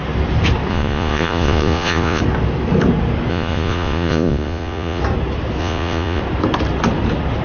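Metal clicks and knocks of air-brake gladhand couplings and hoses being handled and connected at a trailer's nose, the loudest clunk about halfway through. Under them runs the steady low rumble of an idling truck engine.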